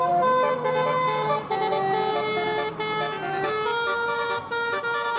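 Telolet 'basuri' multi-tone bus horn playing a tune. Several notes sound at once and step from one pitch to the next every fraction of a second.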